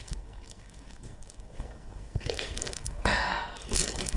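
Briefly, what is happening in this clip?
Close-miked chewing and crunching of papaya salad and raw vegetables.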